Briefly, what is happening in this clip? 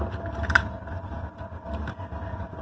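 Small plastic clicks and rattles as the shell of a Tyco GP20 HO-scale model locomotive is worked off its chassis by hand, its stiff tabs stuck in place.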